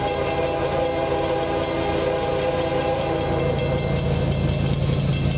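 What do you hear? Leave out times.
Diesel freight locomotive's air horn sounding in three blasts as the train approaches, over the steady running of its engine.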